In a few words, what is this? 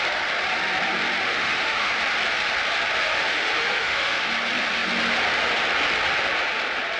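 crowd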